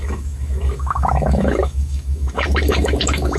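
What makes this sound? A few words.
coolant bubbling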